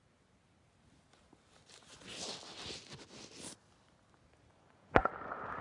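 Crackling and scraping of gravel and silt being stirred in shallow stream water by a wader boot, with one sharp knock about four and a half seconds in, after which a steady, muffled water noise sets in.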